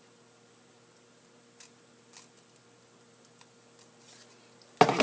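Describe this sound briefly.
Scissors snipping into folded origami paper: a few short, faint cuts scattered through the quiet.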